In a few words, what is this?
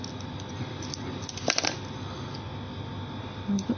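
earbud handling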